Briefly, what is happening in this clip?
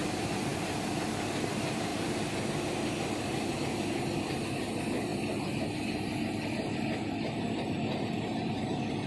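Rotogravure printing machine running steadily, its rollers feeding plastic film through the press: an even mechanical drone with a constant hum held throughout.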